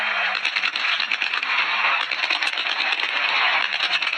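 Stage pyrotechnics crackling in rapid, irregular pops and clicks, starting about half a second in, over a steady hiss of stadium noise.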